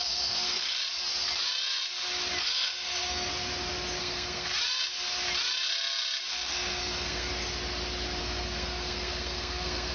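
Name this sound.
electric drill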